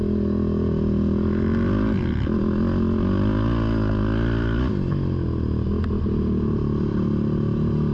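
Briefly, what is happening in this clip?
Sport ATV engine running under way.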